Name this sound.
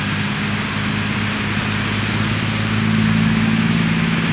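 electric train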